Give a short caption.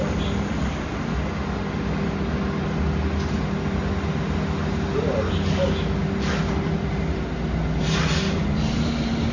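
Cabin sound of a 2019 Nova Bus LFS city bus.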